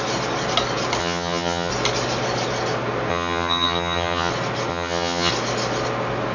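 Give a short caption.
Wire whisk scraping and tapping against the inside of a stainless steel pot as a creamy mixture is stirred, over a steady low hum.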